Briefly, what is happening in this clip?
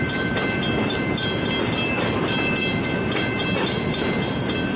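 Freight cars of a CN train rolling past: a steady rumble of steel wheels on rail, with several high, steady ringing tones over it.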